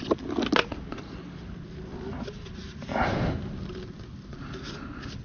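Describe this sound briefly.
PVC pipe and fittings being handled and fitted together while solvent-cemented.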